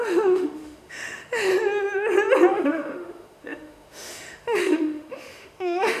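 A woman's high, wavering wordless vocal outbursts in four long bursts, with her hands over her face.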